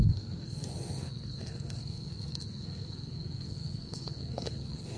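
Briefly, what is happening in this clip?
A steady high insect trill, like a cricket, runs throughout.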